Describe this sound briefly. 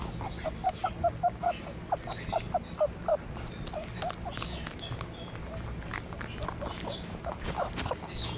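Rabbits chewing grass, heard as faint, scattered crisp clicks, with a voice in the background.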